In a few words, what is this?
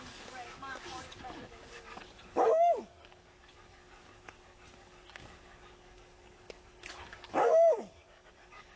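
dog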